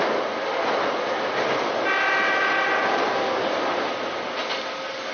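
Electric commuter train running over a steel truss bridge, heard from inside the driver's cab as a loud, steady rumble. About two seconds in, the train's horn sounds for about a second and a half as a warning while it approaches a tunnel.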